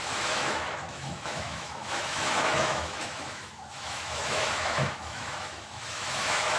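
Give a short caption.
A sponge soaked in soapy lather is squeezed and wrung by hand again and again.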